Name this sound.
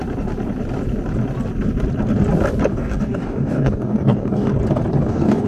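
kart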